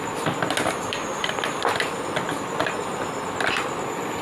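Scattered, irregular light clicks and taps, with some rustling, as an LED bulb and its paper packaging are handled on a shop counter; one sharper knock comes near the end.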